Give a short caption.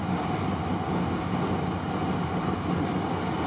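Ex-Hannover Düwag TW6000 electric tram running along street track, with a steady rumble from wheels and running gear and a faint steady motor hum.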